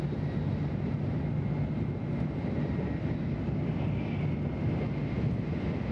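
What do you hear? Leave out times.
Tokaido Shinkansen train running, heard inside a passenger car: a steady low rumble with a faint high whine held throughout.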